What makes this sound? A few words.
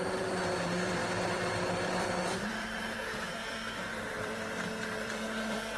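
hand blender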